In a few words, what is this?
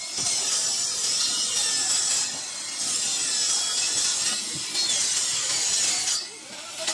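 circular saw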